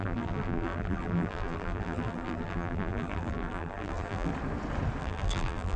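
Steady wind rumble on a bicycle-mounted microphone, mixed with the rolling noise of a bicycle ridden along a paved path, and a few faint clicks.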